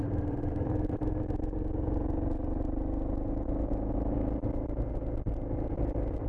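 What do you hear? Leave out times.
Aprilia Shiver's V-twin engine running at a steady cruise, its pitch rising and falling gently with the throttle, over a constant low wind rumble.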